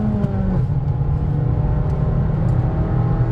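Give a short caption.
Abarth 595's turbocharged 1.4-litre four-cylinder engine pulling hard, heard from inside the cabin over steady road and tyre rumble.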